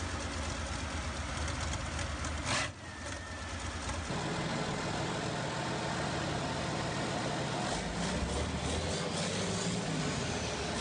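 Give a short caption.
Air-cooled 19-litre 90° V12 Tatra diesel cold-starting on a test stand.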